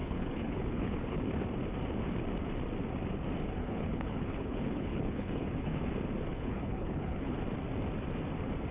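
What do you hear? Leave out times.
Kawasaki Versys 650 parallel-twin engine running steadily at highway cruising speed, about 100 km/h, heard with heavy wind noise on the rider's camera microphone.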